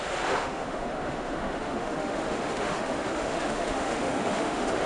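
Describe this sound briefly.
River water running steadily over a shallow, stony bed.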